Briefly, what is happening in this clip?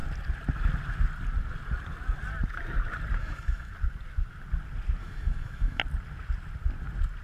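Paddling a kayak down a river: a steady rush of moving water around the hull and paddle strokes, with a low, gusty rumble of wind on the microphone and a few sharp clicks now and then.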